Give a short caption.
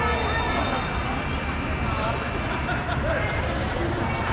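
Dodgeballs thudding and bouncing on a gym court, with players shouting and calling across the court, echoing in a large hall.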